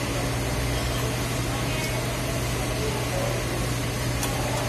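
Steady background din of a fast-food dining room: a constant low mechanical hum under even noise, with no sudden events.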